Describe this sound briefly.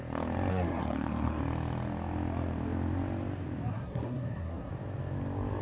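A motor vehicle engine running close by.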